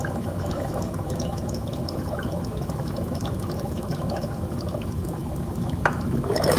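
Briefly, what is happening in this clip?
Water bubbling softly in a glass bubbler's percolator as vapor is drawn steadily through it during a long hit.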